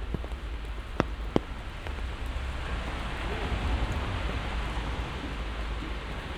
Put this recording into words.
"I’m walking in the rain in the time of COVID19" Soundwalk, Chapter LI of Ascolto il tuo cuore, città. I listen to your heart, city, Monday April 20th 2020. San Salvario district Turin, walking to Corso Vittorio Emanuele II and back, forty one days after emergency disposition due to the epidemic of COVID19. Start at 4:15 p.m. end at 4:43 p.m. duration of recording 28’00”, The entire path is associated with a synchronized GPS track recorded in the (kmz, kml, gpx) files downloadable here: